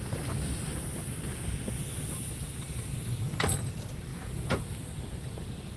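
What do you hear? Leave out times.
Steady steam hiss from the 1924 Wee Georgie Wood narrow-gauge steam locomotive as it draws away, fading slightly.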